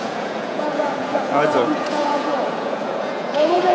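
Men's voices calling out over a steady background hubbub in a sports hall during a grappling bout, one stretch of talk about a second in and another starting near the end.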